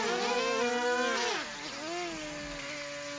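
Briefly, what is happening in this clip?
Buzz of a small quadcopter drone's propellers, rising and falling in pitch as it is flown in close and hovers.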